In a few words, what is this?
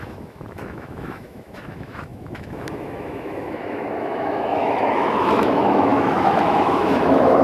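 vehicle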